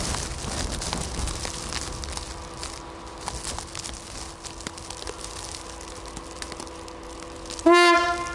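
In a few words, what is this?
locomotive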